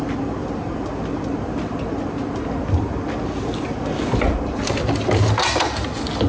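A steady low rumble with a few sharp knocks and clatters: one about three seconds in, and a louder cluster between about four and six seconds. These are a person moving about a small room and handling things.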